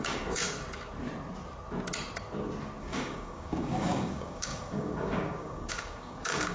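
Scattered light clicks and taps of small screws and a hard plastic drive tray being handled while a 2.5-inch SSD is screwed into the tray with a small screwdriver. A quick cluster of clicks comes near the end.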